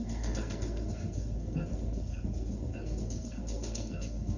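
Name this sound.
bird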